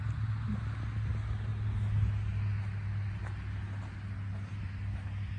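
A steady low hum from something running, unchanged throughout, with a faint hiss above it.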